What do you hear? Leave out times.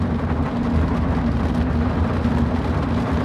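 Steady rain hiss with the low rumble of a car driving on a wet road.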